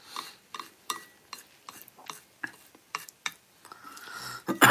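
Chopsticks clicking and tapping against a plate while picking at stir-fry noodles, about three small clicks a second, with a louder noise lasting about half a second near the end.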